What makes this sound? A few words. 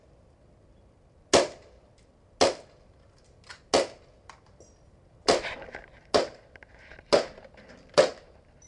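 airsoft pistol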